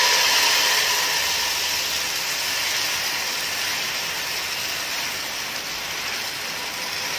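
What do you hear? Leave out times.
Batter sizzling as it is ladled onto a hot ghee-greased nonstick pan.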